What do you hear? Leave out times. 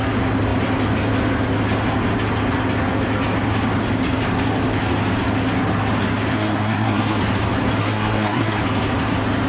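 Hitachi Zaxis 220 excavator's diesel engine running steadily, a constant low drone that does not rise or fall.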